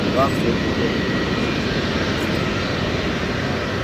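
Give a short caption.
Jet engines of a Qantas Boeing 737-800, its CFM56 turbofans, passing low overhead on final approach.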